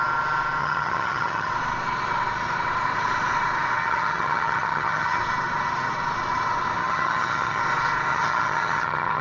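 Bench-mounted sanding drum running with the edge of a leather wallet held against it: a steady motor hum and the hiss of the abrasive on the leather, cutting off suddenly near the end.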